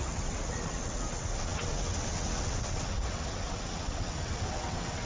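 Steady outdoor noise, an even wind-like rush with a constant high hiss over it, and one faint click about one and a half seconds in.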